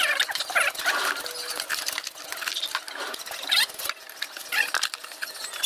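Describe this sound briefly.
A knife and hands scraping the hair off a scalded pig carcass: rapid, irregular rasping strokes, with short high-pitched squeaks mixed in.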